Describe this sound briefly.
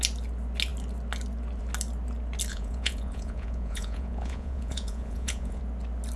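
A person chewing food close to the microphone.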